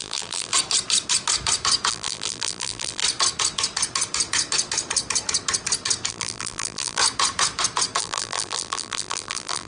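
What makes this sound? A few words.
egg beating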